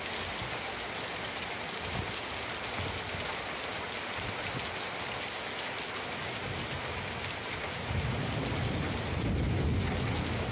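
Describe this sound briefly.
Heavy rain pouring down on tarmac and parked cars, a steady hiss.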